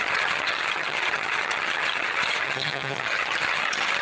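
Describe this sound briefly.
A large audience applauding.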